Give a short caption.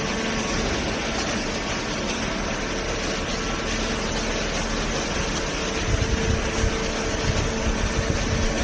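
Automatic horizontal cardboard baler line running: a steady machine hum from its hydraulic pump and feed conveyor, with a few irregular low thumps.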